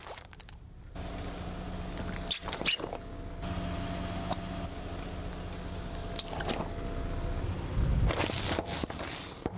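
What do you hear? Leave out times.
A car tyre slowly rolling over one object after another on concrete, crushing each.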